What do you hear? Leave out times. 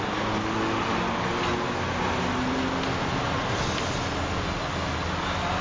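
Steady low mechanical hum and rumble, even in level, with a few sustained low tones.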